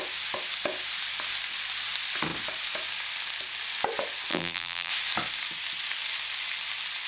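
Raw minced beef and diced red pepper sizzling loudly in a hot cast-iron skillet as they hit the pan, with scattered short knocks and scrapes as the last of the meat is pushed out of the bowl with a spatula.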